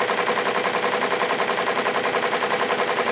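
SWF multi-needle embroidery machine stitching through the back of a cap, running at a steady, fast, even rhythm of about ten stitches a second.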